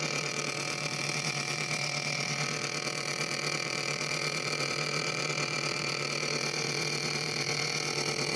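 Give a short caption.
Mini metal lathe running at steady speed, its motor and spindle giving a steady whine of several tones while it turns a wooden dowel down with the cutting tool.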